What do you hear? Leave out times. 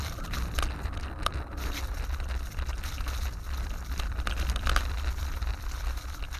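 Bicycle rolling over grass and dry fallen leaves: a crackle of leaves and scattered sharp clicks and knocks.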